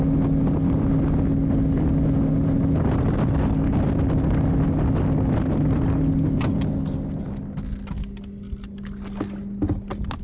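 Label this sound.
outboard motor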